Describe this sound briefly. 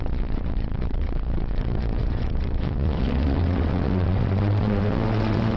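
Model airplane engine idling with a low, steady rumble, heard up close from a camera mounted on the plane.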